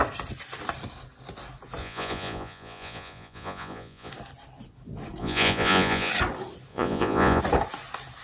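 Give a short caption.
Paper being handled.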